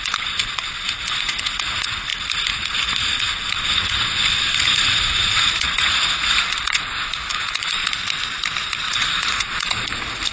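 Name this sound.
rain on camera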